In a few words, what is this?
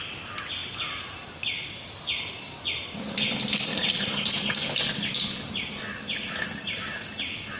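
water tap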